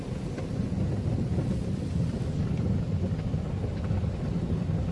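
Automatic car wash working over the car, heard from inside the cabin: a steady rumble of spinning brushes and spraying water on the bodywork.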